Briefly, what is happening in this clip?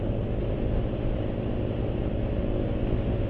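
A vehicle engine running steadily at an even speed.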